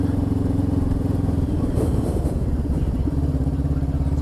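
Macbor motorcycle engine running steadily under the rider. Its note dips and wavers about one and a half seconds in, then settles back to a steady pitch about a second and a half later.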